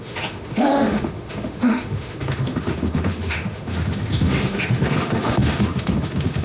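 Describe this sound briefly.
Eight-week-old dachshund puppies play-fighting, making short dog sounds.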